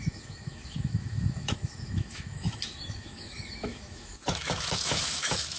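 Wooden spatula spreading and levelling cooked basmati rice in a metal pot: soft rustling and light taps, turning into a louder stretch of scraping and rustling for the last second or two.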